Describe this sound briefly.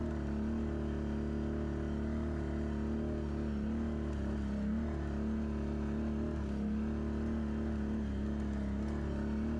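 Can-Am ATV engine pulling away.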